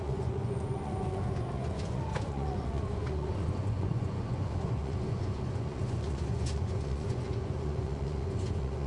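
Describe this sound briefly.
Cabin sound of a NABI 40-SFW transit bus heard from near the back, its Caterpillar C13 ACERT six-cylinder diesel engine running with a heavy low rumble and a constant whine.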